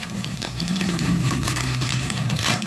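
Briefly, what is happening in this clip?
Packing material crinkling and rustling as a mail-order package is opened by hand.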